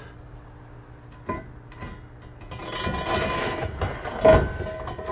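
Steel box-section subframe connector being slid up inside a first-gen Mustang's chassis rail: a single knock, then metal scraping against metal with a ringing tone from about two and a half seconds in, and several sharp clanks near the end.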